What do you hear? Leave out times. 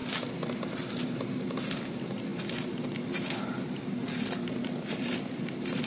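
Pencil being turned in a German-made brass hand-held sharpener.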